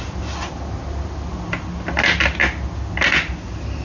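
Large watercolor brush worked over damp watercolor paper, spreading paint: faint at first, then a short cluster of quick brushing strokes about two seconds in and another just after three seconds.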